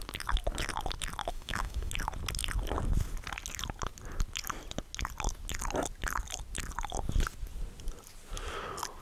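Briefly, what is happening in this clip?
Wet mouth sounds made into cupped hands held against a microphone: a dense, continuous run of tongue and lip clicks and smacks, with a few brief breathy hisses in between.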